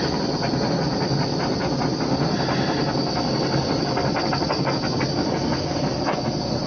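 Handheld gas torch hissing steadily as its flame is passed over freshly poured epoxy resin to clear surface bubbles. A quick run of small clicks about three and a half seconds in, and two single clicks near the end.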